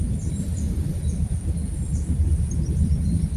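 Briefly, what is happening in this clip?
Outdoor ambience: a steady low rumble under a constant high-pitched drone, with many short high chirps from small birds scattered throughout.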